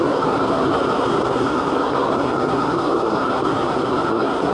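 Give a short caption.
Hose-fed gas blowtorch burning steadily, a continuous hiss of burning gas as it scorches carved wood to seal it.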